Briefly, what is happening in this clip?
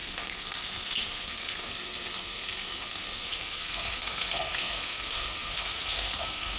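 Cauliflower florets sizzling in hot oil in a kadai, a dense hiss with many small crackles as they start to fry.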